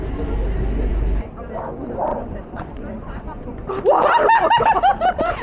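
Street hubbub with low traffic rumble that cuts off about a second in. About three and a half seconds in, a woman lets out a loud, high-pitched shriek of fright that turns into laughter, startled by a man disguised as a bush.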